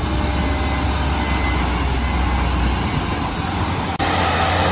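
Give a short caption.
Shantui crawler bulldozer's diesel engine running steadily under load as it pushes soil.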